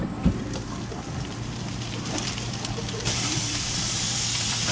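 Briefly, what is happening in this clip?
A house door opening and shutting with a few knocks and latch clicks.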